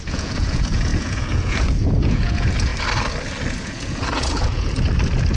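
Mountain bike riding down a loose dirt trail, with heavy wind rumble on the handlebar camera's microphone and the rolling noise of the bike over the ground. It starts suddenly about a third of half a second in.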